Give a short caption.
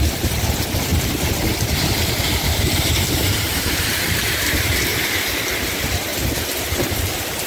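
Heavy rain pouring onto a wet street, with cars passing over the wet pavement.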